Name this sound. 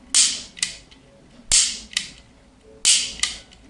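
airsoft gearbox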